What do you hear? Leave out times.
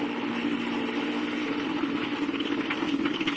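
A motor or machine running at a steady pitch.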